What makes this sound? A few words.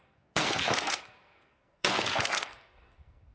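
rifle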